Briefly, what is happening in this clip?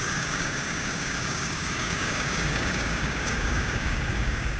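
Steady drone of a jump plane's engine and cabin noise.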